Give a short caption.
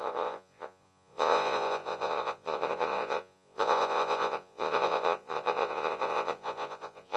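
Polaroid prints in a hand-cranked mutoscope flicking past one after another as the crank turns: a rapid, steady clatter of clicks.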